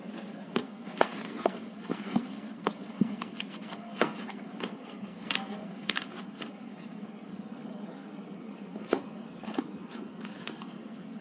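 Electric egg boiler's stainless steel bowl and plastic base being handled and fitted back together: scattered light clicks and knocks, mostly in the first half, over a steady low hum.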